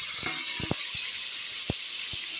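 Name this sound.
frying food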